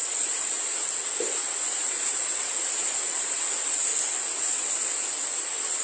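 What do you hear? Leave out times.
Steady, high-pitched insect chorus over an even hiss of falling rain and roof runoff splashing into a plastic tub.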